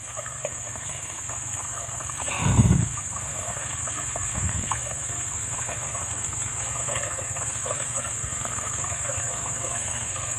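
Water trickling and running steadily, with a constant high insect drone over it. A dull low thump comes about two and a half seconds in, and a softer one a couple of seconds later.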